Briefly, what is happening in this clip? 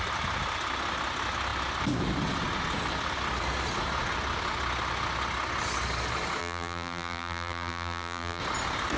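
A Peterbilt side-loading garbage truck's diesel engine runs steadily with a constant whine while its hydraulic automated arm lifts and dumps a trash cart.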